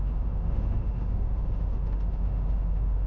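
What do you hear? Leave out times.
Diesel engine and road noise of a MAN TGX semi truck under way, heard from the driver's cab.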